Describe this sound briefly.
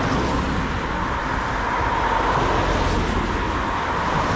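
Steady outdoor noise: a constant hiss over a low rumble, with no separate events.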